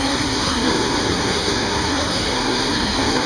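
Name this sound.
freight train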